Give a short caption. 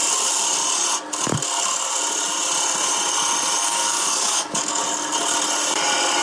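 A turning tool cutting into a large wood blank spinning on a wood lathe: a continuous rough scraping hiss as shavings peel off.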